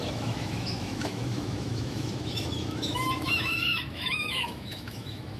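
A rooster crowing once, about halfway through, a call of a second in two parts, over a steady low hum of the market and traffic.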